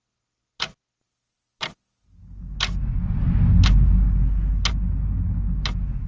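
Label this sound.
clock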